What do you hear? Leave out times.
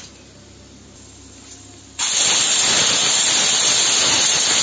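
Aluminium stovetop pressure cooker venting steam through its weight valve.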